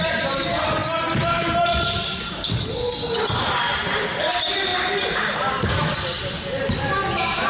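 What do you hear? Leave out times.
Basketball game in a large, echoing hall: a ball bouncing on the wooden court amid indistinct shouts from players and spectators.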